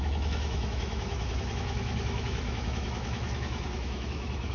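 Small homemade tractor's engine running steadily as it drives past, with a low rumble underneath.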